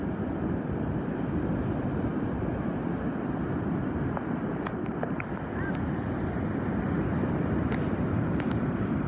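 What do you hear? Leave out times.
Steady rush of surf breaking along the shore, mixed with wind on the microphone.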